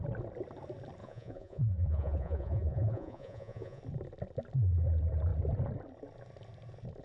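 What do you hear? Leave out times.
Scuba diver breathing through a regulator underwater: a soft hissing inhale.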